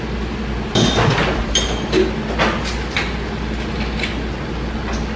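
Kitchen clatter as things are handled: a sharp knock about half a second in, then a quick run of clinks and taps with a little ringing for about two seconds, over a steady low hum.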